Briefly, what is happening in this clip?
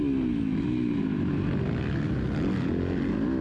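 Yamaha motocross bike's engine revving hard, its pitch rising and falling again and again as the throttle is opened and closed through the track's turns and straights.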